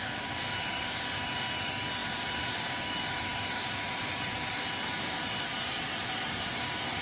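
Hand-held hair dryer running steadily at close range: a constant rush of blown air with a faint steady whine.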